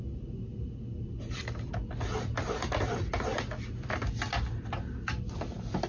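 Cardstock being scored by hand: a run of light, irregular clicks and scrapes from the scoring tool and paper, starting about a second in.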